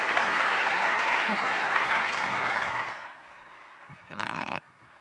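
Audience applause, dense and steady, that dies away about three seconds in, followed by a brief, quieter noise about a second later.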